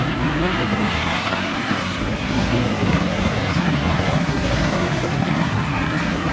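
Several motocross dirt bikes' engines revving together, their pitches rising and falling and overlapping as the riders throttle through a corner.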